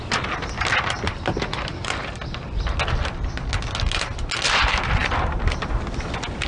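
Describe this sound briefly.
Thin plastic window-tint film crinkling and crackling as a gloved hand slides and presses it against wet car window glass, with many irregular sharp clicks and rustles.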